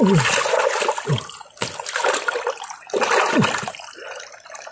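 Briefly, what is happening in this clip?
Hands groping through shallow muddy pond water and mud while feeling for fish, sloshing and splashing in about four irregular bursts with short gurgles.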